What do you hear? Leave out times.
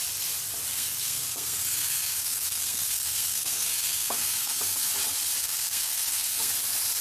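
Sauced chicken strips, onion and capsicum sizzling in a nonstick wok while a spatula stirs them, with scattered scrapes and knocks of the spatula against the pan.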